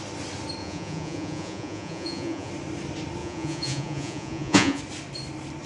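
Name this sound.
bakery machine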